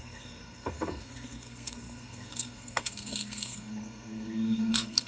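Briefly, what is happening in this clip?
Close-miked eating sounds from biting and chewing sauced fried chicken wings: wet chewing with sharp clicks and crackles.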